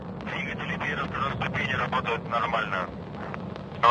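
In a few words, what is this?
rocket engine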